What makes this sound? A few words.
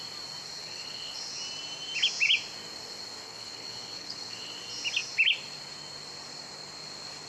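bulbul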